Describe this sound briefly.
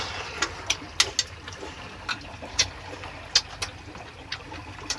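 Chopsticks clicking and tapping against porcelain rice bowls and metal pots as people eat: many short, irregular clicks over a faint low steady hum.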